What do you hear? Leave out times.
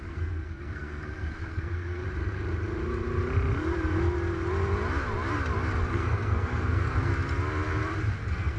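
Suzuki GSX-series motorcycle engine in an off-road dune buggy, revving up and down repeatedly as the buggy is driven hard over rough ground.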